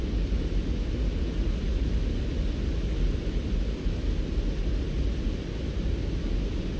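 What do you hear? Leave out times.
Water pouring over a low-head river dam, heard close by from below it: a steady low rumble.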